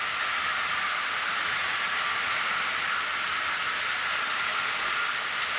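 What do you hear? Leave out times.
HO scale model double-stack container train rolling past, a steady running noise of wheels on the track with faint regular clicking.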